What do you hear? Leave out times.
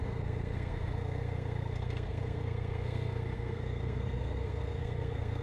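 Yamaha FJ-09 (Tracer) 847 cc three-cylinder motorcycle engine running steadily, heard from the rider's position.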